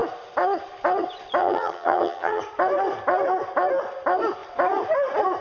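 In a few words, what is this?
hounds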